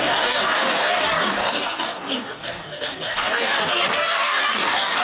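Studio audience laughing at length after a punchline.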